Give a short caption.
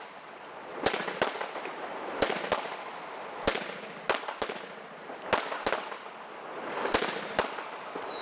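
Weco Walk of Fame 68-shot firework cake firing.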